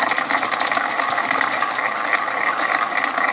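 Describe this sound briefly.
Small motorized rotating display turntable running: a faint steady hum with light, irregular ticking.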